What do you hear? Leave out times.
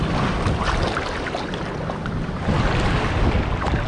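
Sea water sloshing and splashing close to the microphone as swimmers paddle through it, with a low rumble of wind and handling noise on the microphone.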